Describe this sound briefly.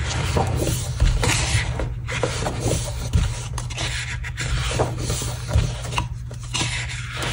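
Pages of a thick photobook being turned one after another: irregular soft swishes of paper and of hands rubbing over the pages, with short pauses between them.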